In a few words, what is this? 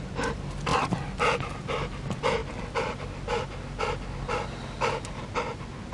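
dog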